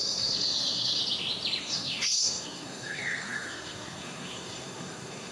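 A songbird singing faintly: a quick run of high notes falling in pitch, ending about one and a half seconds in with a short, sharp flourish, followed by a single soft chirp.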